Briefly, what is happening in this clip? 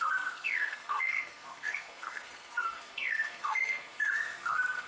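Straw-headed bulbul (cucak rowo), given by the uploader as a female, singing a long unbroken run of short, quick whistled notes that rise and fall around the same pitches, with no pause.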